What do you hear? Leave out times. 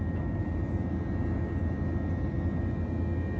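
Airliner cabin noise during takeoff roll and climb: a loud, steady rush of jet engine and air noise with a steady high whine.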